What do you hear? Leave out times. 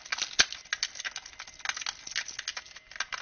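Stiff plastic blister packaging of a screwdriver set being cut and torn open by hand.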